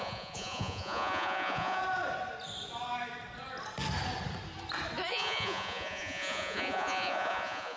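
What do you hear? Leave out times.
A volleyball rally in an echoing gymnasium: sharp slaps of the ball being hit, repeated through the rally, mixed with players shouting calls to each other.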